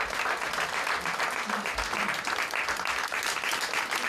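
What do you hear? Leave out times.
Audience applauding: dense, steady clapping from a seated crowd in a hall.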